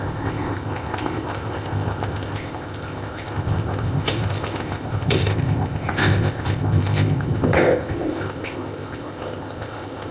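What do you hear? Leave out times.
Ginataang papaya, a coconut-milk stew, simmering and bubbling in a pot over a low hum, with a few sharp clinks of a utensil against the pot.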